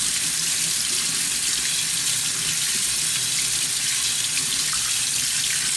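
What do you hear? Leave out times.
Water running from a Moen single-handle kitchen faucet's spout into a stainless steel sink, a steady splashing rush.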